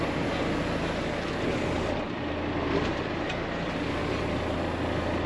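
John Deere 6430 tractor's diesel engine running steadily with an even low hum, with a couple of faint light clicks.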